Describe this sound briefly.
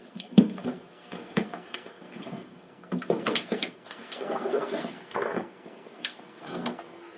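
Small battery-powered parts-washer pump humming steadily.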